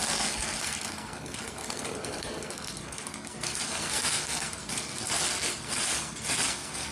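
Clear cellophane wrap crinkling and rustling in irregular bursts as a large sheet is unfolded and smoothed flat on a countertop.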